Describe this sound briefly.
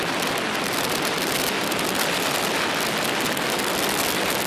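Steady, loud rush of wind over the microphone of a motorcycle at motorway speed, with the motorcycle's running noise underneath.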